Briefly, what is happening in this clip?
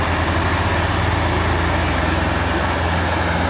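Two Massey Ferguson diesel tractor engines running in low gear.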